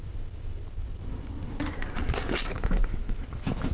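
Tarot cards being handled: light rustling, scraping and clicking of card stock, starting about two seconds in. Before that there is only a faint low hum.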